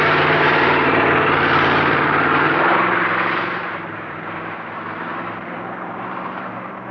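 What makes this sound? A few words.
car engine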